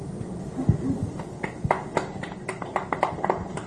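A low knock about a second in, then a dozen or so sharp clicks at irregular intervals over the next two seconds or so.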